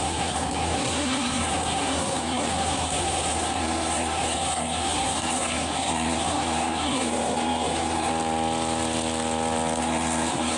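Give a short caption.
Backpack brush cutter's small petrol engine running steadily at high speed while its line head cuts long grass and weeds.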